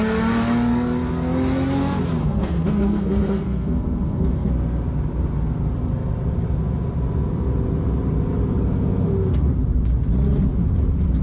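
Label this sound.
car engine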